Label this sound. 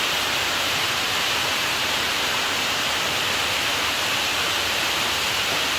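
static noise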